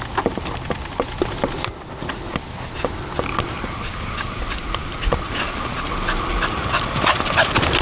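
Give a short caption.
Footsteps crunching on packed snow.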